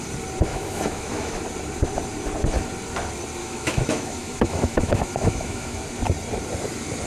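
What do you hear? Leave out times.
Vacuum cleaner running steadily.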